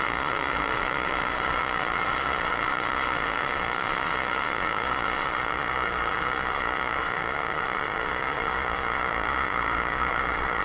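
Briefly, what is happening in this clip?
Paramotor trike's engine and pusher propeller running steadily at cruise power in flight, with a constant engine tone and wind noise on the microphone.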